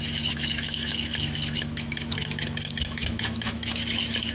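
Two raw eggs being beaten by hand with a utensil in a plastic bowl: a fast, steady run of ticks as the utensil strikes the bowl and churns the egg.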